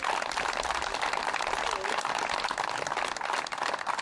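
A small crowd applauding, with many hands clapping at once in a dense, steady patter.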